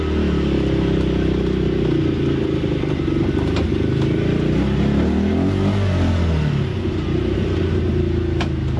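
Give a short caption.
Off-road four-wheeler engine running hard under throttle, its revs rising and falling repeatedly as the throttle is worked.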